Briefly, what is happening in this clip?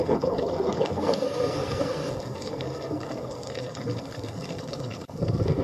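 Scuba diver breathing underwater through a regulator.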